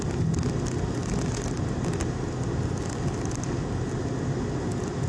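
Steady road and engine noise inside a moving vehicle's cabin, with faint light rattles.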